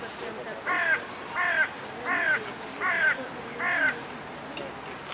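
A bird calling five times in a steady series, short calls about three-quarters of a second apart, starting about half a second in.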